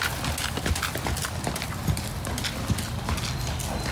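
Hoofbeats of a ridden horse trotting on the dirt footing of an indoor arena, a run of soft, irregular knocks.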